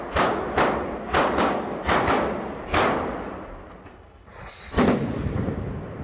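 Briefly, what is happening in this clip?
A ring of Polish firecrackers chain-fired from one fuse, going off one after another.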